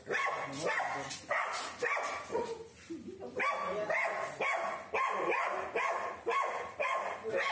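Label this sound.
dog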